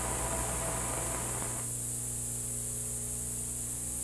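Steady tape hiss and electrical hum from a relic VHS transfer with no programme sound. About two seconds in, the hiss thins out and a low, buzzing mains hum is left.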